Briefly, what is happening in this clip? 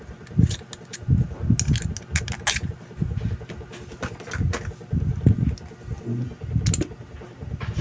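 Irregular light clicks and taps of a metal spinning reel's parts being handled during assembly, mixed with soft low knocks.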